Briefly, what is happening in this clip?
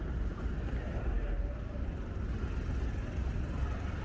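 City street ambience: a steady low rumble of traffic, with people talking in the background.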